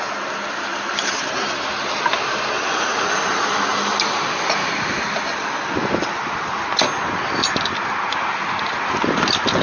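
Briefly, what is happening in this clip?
Hand tools clicking and clinking against the cast metal gearbox casing of a Kobashi rotary tiller as a stuck fastener is worked at, in a few sharp clusters.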